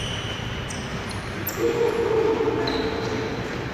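Athletic shoes squeaking on an indoor court floor as players run: short, high squeaks scattered throughout, with one longer, lower squeal about two seconds in, in an echoing hall.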